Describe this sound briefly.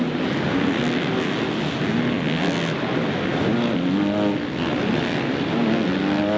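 Several motocross dirt bikes revving through a supercross track's jumps. Their engine pitch keeps rising and falling as the riders open and close the throttle, with bikes overlapping one another.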